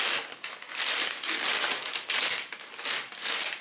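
Paper packaging of Advent calendar treats rustling and crinkling in an irregular run of handled rustles as the wrapped gifts are rummaged through.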